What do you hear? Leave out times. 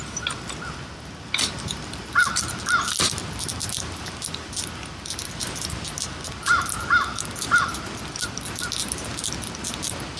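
Crows cawing in short runs of two or three calls, several times over.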